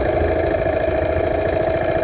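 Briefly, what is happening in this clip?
Mini bike's small single-cylinder engine running as the bike rides along.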